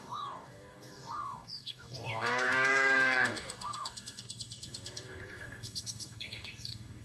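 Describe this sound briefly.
A herd of zebu-type cattle, cows and calves, mooing again and again as they walk: a run of short calls, broken by several long, loud moos.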